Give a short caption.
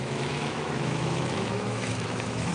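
Several full-size demolition derby cars' engines revving hard at once, their overlapping pitches rising and falling again and again.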